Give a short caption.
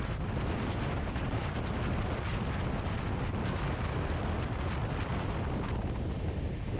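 Heavy wind buffeting the microphone of a camera held out of a moving train, over the steady running noise of the train on the rails.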